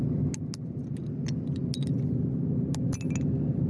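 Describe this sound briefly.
Irregular sharp taps and clinks, some with a short metallic ring, as a hatchet strikes wooden boards down onto a small kindling splitter's blade, splitting them into kindling. A steady low background noise runs underneath.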